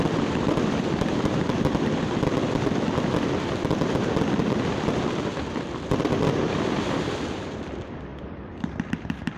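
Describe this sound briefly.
Fireworks salute bursting at close range.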